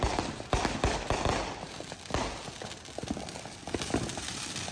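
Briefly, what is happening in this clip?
Ground-launched consumer fireworks firing in a rapid run of bangs and crackles.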